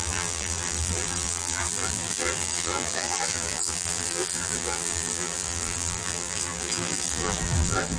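An English Mastiff and a puppy playing on grass, with short, scattered dog noises throughout and a sharp click about three and a half seconds in. A low rumble builds near the end.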